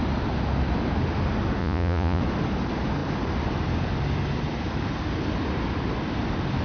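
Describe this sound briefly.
Heavy rain with cars and a truck driving past on a wet road, tyres hissing through standing water, a steady wash of noise.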